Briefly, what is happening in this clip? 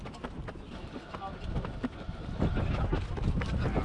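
Wind rumbling on the microphone aboard a small sailboat, with scattered light clicks and knocks.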